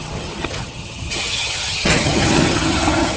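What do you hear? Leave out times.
Rushing wind and tyre noise from a mountain bike rolling down a dirt trail, with a few sharp knocks and an on-and-off low hum.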